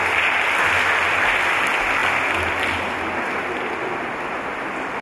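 A large audience of schoolchildren clapping: a dense, steady patter of applause that stops suddenly near the end.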